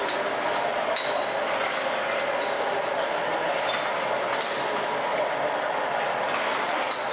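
Bottle-filling line running: a steady mechanical din from the slat-chain conveyor and filling machine, with small glass bottles clinking against each other a few times.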